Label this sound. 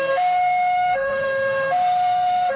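level crossing alarm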